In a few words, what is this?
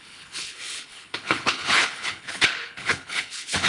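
angle grinder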